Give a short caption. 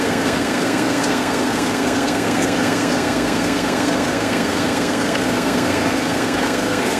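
Flour-dredged chicken frying in hot oil in a cast-iron skillet: a steady sizzle and bubbling with scattered small crackles.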